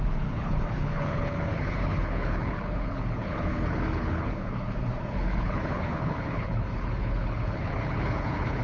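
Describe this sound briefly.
Farm tractor's diesel engine running hard while towing under heavy load, its pitch drifting slowly up and down.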